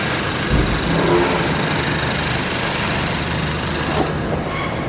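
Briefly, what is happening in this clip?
Honda Vezel's four-cylinder petrol engine idling steadily, heard close with the bonnet open.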